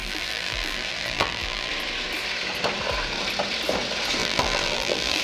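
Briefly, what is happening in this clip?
Chunks of beef sizzling in oil in a stainless steel pot as a spoon stirs them, with scattered irregular clicks of the spoon against the pot over a steady frying hiss.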